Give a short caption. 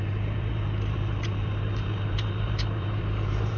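A steady low engine-like drone.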